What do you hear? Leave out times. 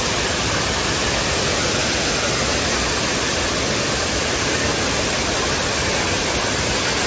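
Tall waterfall plunging into a rock canyon, a steady, loud rush of falling water heard up close.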